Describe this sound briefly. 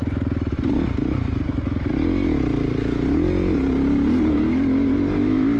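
Small 58/65 cc youth motocross bike engine, heard close up from a camera mounted on the bike. It revs up and drops back over and over as the rider accelerates, shifts and backs off around the dirt track, with some clatter from the bike over the bumps.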